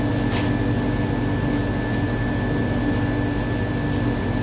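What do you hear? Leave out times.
Steady room hum with a constant high whine, and a few faint ticks.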